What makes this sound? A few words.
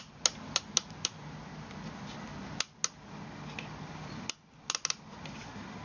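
clicks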